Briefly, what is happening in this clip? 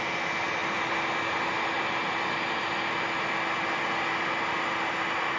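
Electric heat gun running steadily, its fan blowing hot air with a constant hum and a thin high whine over the rush of air, as it heats faded black plastic trim to darken it.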